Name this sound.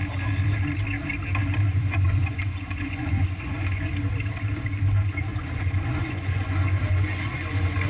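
wind and water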